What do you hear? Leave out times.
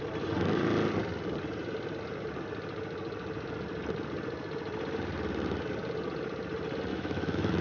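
Motorcycle engine running at low speed on a rough dirt road, with road and wind noise.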